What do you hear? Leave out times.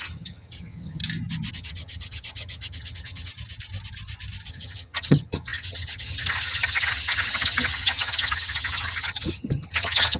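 Aerosol spray paint can hissing in several long bursts as black background paint is sprayed on. Between the bursts comes a fast rattle, the mixing ball inside the can being shaken.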